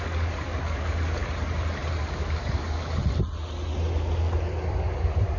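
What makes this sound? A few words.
ambient noise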